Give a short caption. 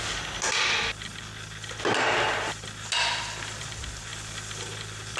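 Tools and pipe being handled and set down on a workbench: five sharp knocks, each with a short ringing tail.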